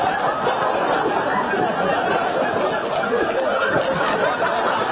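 Studio audience laughing steadily throughout, many voices blended together.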